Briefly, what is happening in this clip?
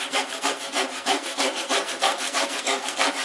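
Handsaw cutting through a pine board in a steady run of rapid push-pull strokes.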